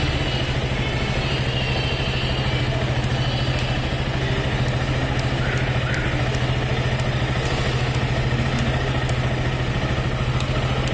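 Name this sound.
motorcycle engine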